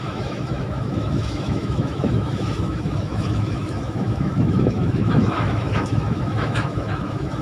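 Tugboat's diesel engine running steadily, a low rumble with a faint steady high tone, as the tug pushes a bulk carrier against the berth.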